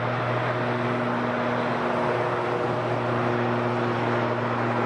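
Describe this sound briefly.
Airliner engines running.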